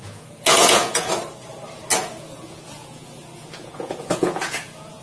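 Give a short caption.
Metal ladle knocking and scraping against the side of a pressure cooker pot while stirring rice and dal into liquid: a string of sharp clinks.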